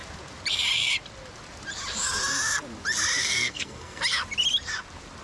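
Japanese macaques (snow monkeys) screaming: about six harsh, high-pitched calls in quick succession, some arching in pitch, the last few short rising squeals.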